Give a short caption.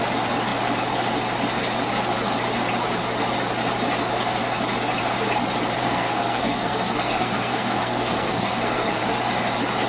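Aquarium filter running: a steady rush of circulating water with a constant hum.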